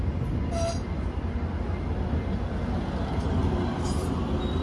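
Trinity Railway Express bilevel commuter train rolling past close by with a steady low rumble, with short wheel squeals about a second in and again near the end.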